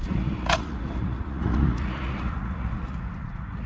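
Wind rumbling on the microphone in an open field, with a single sharp click about two-thirds of a second in.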